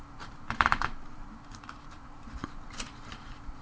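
Paper sheets being handled on a desk: a short rustle about a second in and a few scattered soft clicks, over a faint steady hum.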